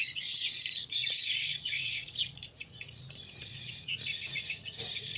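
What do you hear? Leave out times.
Recorded swiftlet calls played back through two horn tweeters on a swiftlet-house amplifier: a dense, continuous chatter of high chirps and twitters, with the call sound and the roosting sound playing together on the two stereo channels.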